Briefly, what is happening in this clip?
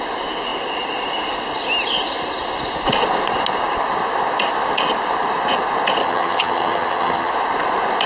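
Burning tree stump crackling.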